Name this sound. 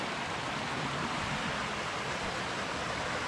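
stream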